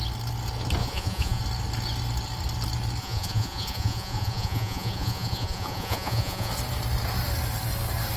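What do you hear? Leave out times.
Small electric vacuum pump running with a steady low hum while it holds a car's air-conditioning system under vacuum through the manifold gauges.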